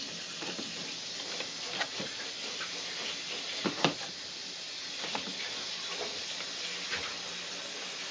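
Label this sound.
Lego pieces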